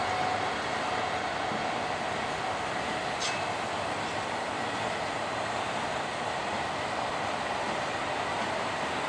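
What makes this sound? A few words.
freight train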